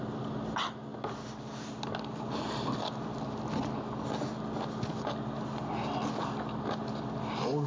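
A man slurping a long mouthful of ramen noodles in one continuous noisy pull, with a couple of sharp sucks about half a second in.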